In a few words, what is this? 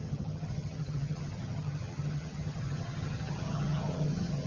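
engine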